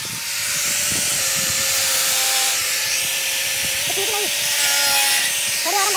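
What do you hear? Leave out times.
Angle grinder cutting into a thin sheet-metal oil tin: a steady high hiss from the disc over the motor's whine.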